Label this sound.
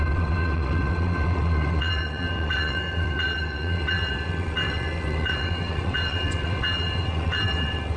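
locomotive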